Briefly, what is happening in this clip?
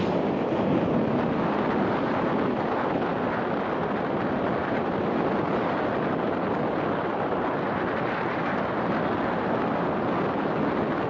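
Steady, loud rush of wind over the microphone during a fast downhill run on inline skates at over 60 km/h.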